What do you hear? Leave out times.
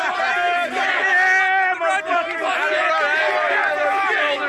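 A crowd of men shouting all at once around a truck, many loud voices overlapping without a break.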